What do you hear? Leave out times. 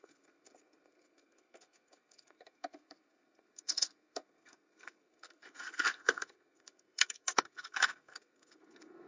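Small metal hardware and tools clinking and knocking against the moped frame and engine by hand, in scattered sharp clicks with a few louder knocks, as a Puch Maxi E50 engine is being fitted into its frame.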